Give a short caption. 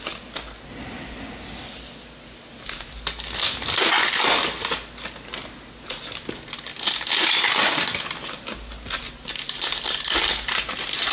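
Foil wrappers of 2019 Panini Elite Extra Edition baseball card packs being torn open and crinkled by hand.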